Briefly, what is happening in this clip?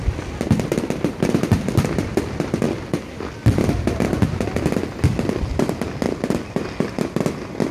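Big fireworks display: many shells bursting at once, with rapid overlapping bangs and crackles.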